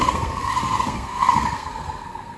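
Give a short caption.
A passenger train approaching and passing close by.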